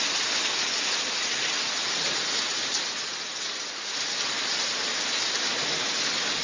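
Heavy rain and hail falling in a steady, dense hiss of drops striking cars and pavement during a hailstorm.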